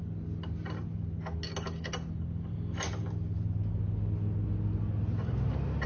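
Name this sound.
hand tools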